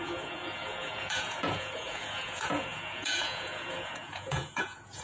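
Utensil clinking against a stainless steel bowl while stirring potato sticks into seasoned flour batter: about eight sharp, irregular clinks with a short metallic ring, starting about a second in.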